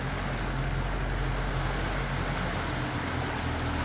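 Tour boat's engine running steadily with a low hum, over the rush of water along the hull. A higher hum comes in about three seconds in.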